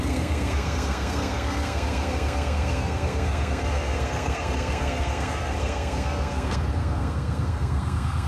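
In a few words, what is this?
generator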